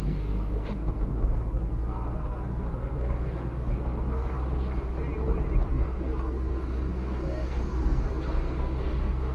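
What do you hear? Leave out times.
Car engine and road noise heard from inside the cabin while driving, a low steady hum that changes pitch a few times.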